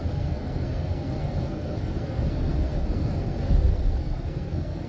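Steady low rumble of a car at highway speed heard from inside the cabin, tyres and engine together, swelling briefly just under four seconds in.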